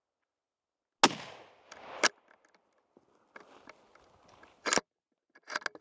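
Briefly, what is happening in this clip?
Rifle shots.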